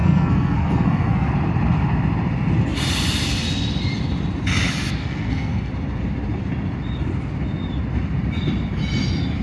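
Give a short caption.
Freight train rolling past.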